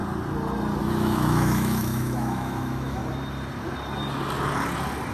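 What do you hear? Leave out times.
Motorbikes and scooters passing on a street, their small engines swelling and fading.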